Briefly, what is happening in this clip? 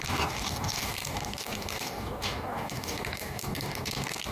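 Plastic candy wrapper crinkling and tearing as it is worked at by hand and struggled open, in a faint, irregular run of small crackles.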